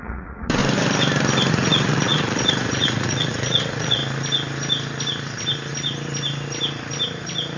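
Outdoor ambience in which a short, high chirp repeats evenly about three times a second over a low, steady hum; the sound changes abruptly about half a second in, as at an edit.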